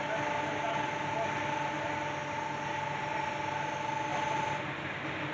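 Electric motor-driven hydraulic power pack running with a steady hum and whine as it works the crane's boom and grab. The higher whine stops about four and a half seconds in, leaving the lower hum running.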